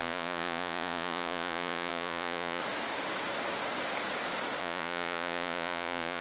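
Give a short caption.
Steady rushing of white-water rapids on Minnehaha Creek, an even, unbroken water noise.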